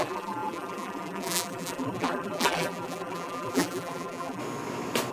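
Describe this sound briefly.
Steady hum of kitchen equipment with a faint steady tone, broken by scattered knocks and clatter of a metal sheet pan of pastries being handled on a stainless-steel counter.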